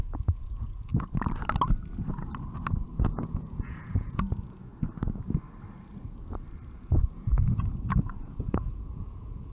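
Muffled underwater audio from a snorkeler's camera: irregular low thumps and knocks as water and the swimmer's movements buffet the camera's waterproof housing, over a faint steady hum.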